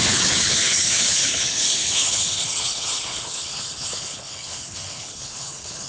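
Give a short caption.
Steam hissing from a 15-inch-gauge steam locomotive, in long spells that stop and start again, over a low rumble with rattles and clicks.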